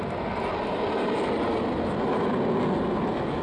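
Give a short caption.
Jet noise from a KAI T-50 trainer's single turbofan as it flies a display.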